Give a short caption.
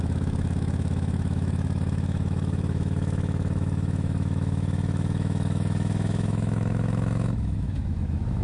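Yamaha XVS1300CU Stryker's V-twin engine running while the motorcycle rides along.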